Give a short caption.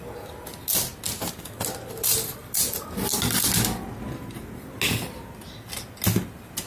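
Irregular small metallic clicks and clinks of brass clock parts being handled as an antique mechanical alarm clock movement is taken apart, its top plate lifted off and its wheels picked out by hand.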